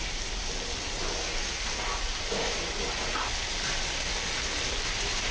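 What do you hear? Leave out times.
Chicken in a dry-coconut masala paste sizzling in a non-stick pan as it is fried to bring the oil out, with a steady hiss. A slotted spatula stirring it gives a few sharp clicks and scrapes against the pan.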